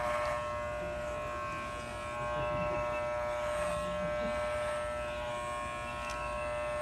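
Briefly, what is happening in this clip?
Corded electric hair clippers running with a steady buzz as they shave a head down to the scalp.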